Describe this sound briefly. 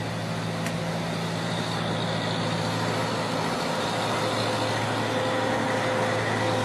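Diesel engine of a hydraulic construction machine running steadily, heard from inside its cab.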